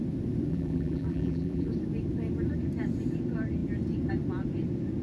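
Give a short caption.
Steady cabin noise of a Boeing 737 airliner in flight: engines and airflow making a loud, even low rumble, with faint passenger chatter underneath.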